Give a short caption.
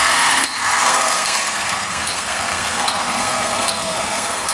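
Marx clockwork toy train running on tinplate track: the wound spring motor whirring with a metallic rattle of gears and tin, with a regular light tick underneath.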